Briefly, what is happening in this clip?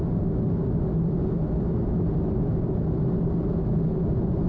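Steady road and engine noise heard inside a car cruising on an expressway: a constant low drone with tyre rumble.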